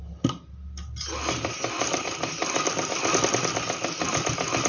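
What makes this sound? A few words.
sewing machine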